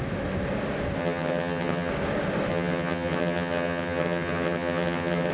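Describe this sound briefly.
A BDŽ class 46 electric locomotive pulling a passenger train away from a station.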